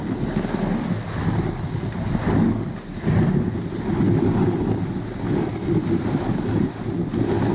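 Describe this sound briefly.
Wind buffeting the microphone and the sled's skis rushing over packed snow on a fast downhill run.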